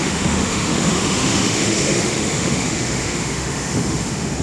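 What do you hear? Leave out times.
Road traffic.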